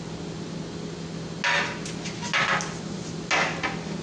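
Aluminium baking pan knocking and clattering against the stovetop as it is tilted and set down: three sharper knocks about a second apart, with a few lighter taps and a low steady hum underneath.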